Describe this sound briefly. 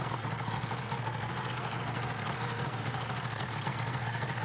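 Yamaha R1-Z's 250 cc two-stroke parallel twin idling steadily through its stock exhaust.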